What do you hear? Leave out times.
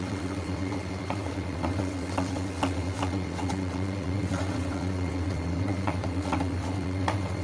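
A spatula stirring a moist desiccated-coconut and khoya mixture in a pan, with irregular soft scrapes and clicks as the spatula meets the pan, over a steady low hum.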